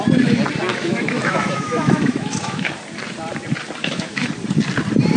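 Indistinct background talk from people nearby, with light taps and clatter of young goats' hooves on wooden tree stumps as the kids climb and jump.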